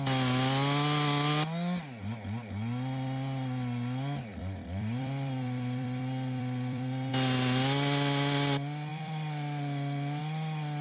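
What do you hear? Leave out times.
Husqvarna 372XP two-stroke chainsaw held at full throttle, cutting through a large jarrah log. The engine note stays steady under load, with three stretches of louder, harsher cutting hiss.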